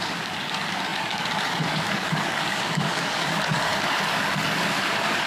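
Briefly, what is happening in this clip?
HO scale model steam locomotives running on the layout track: a steady rushing rattle with many fine clicks, growing slightly louder.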